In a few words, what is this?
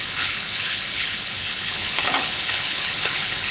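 frying bacon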